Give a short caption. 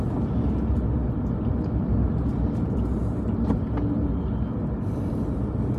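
Steady low rumble of a car's engine and tyres on the road, heard inside the moving car's cabin.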